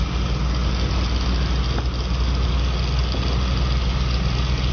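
Container lorry's diesel engine running steadily at road speed, heard from inside the cab: a steady low drone with road and tyre noise over it.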